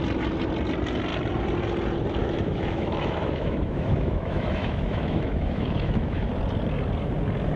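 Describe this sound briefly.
Propeller aircraft engine running steadily.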